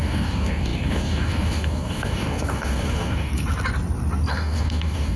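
Chickens, a young rooster with his hens, giving a few short clucks, scattered over the middle of the clip, above a steady low rumble.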